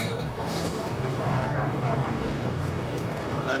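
Indistinct background voices murmuring over a steady low hum, with a light clink near the start.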